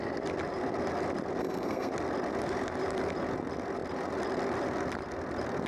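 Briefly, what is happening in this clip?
Bicycle rolling on asphalt: steady tyre and road rumble.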